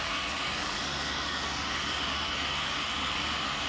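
Steady hum of a pen-style rotary tattoo machine running continuously while its needle cartridge packs red ink into skin.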